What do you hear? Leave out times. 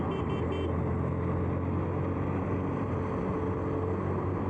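Steady wind rush and road noise of a motorcycle at about 70–80 km/h on a highway, with the engine hum underneath, picked up by a handsfree helmet's built-in microphone.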